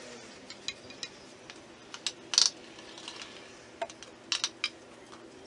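Spoon clinking and scraping against a steel pot and a metal baking tray as tomato sauce is ladled out: a scatter of sharp clicks, the loudest about two and a half seconds in and a quick cluster near the end.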